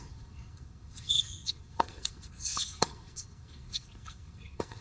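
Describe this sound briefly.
Tennis rally on a hard court.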